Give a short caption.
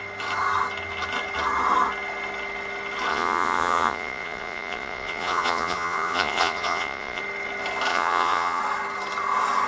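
Pillar drill running with a wire cup brush in its chuck, a steady motor hum under irregular spells of harsh rasping as a metal bunk frame bar is pressed against the spinning brush to clean it back to bare metal.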